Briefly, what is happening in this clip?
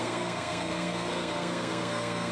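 Rack of Copeland Discus semi-hermetic reciprocating refrigeration compressors running together: a steady, loud machine hum with several low steady tones under a constant hiss.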